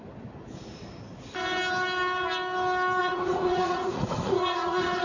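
Locomotive air horn sounding a long steady blast from about a second in, with a brief break near the middle, over the rumble of a moving train heard through an open coach doorway.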